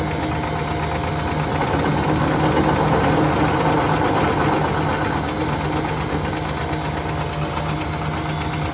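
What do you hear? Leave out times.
Frozen custard machine's refrigeration system running: a steady mechanical hum from its compressor and fans, with a few constant tones. The system is running undercharged while R-507 refrigerant is being added to clear bubbles from the sight glass.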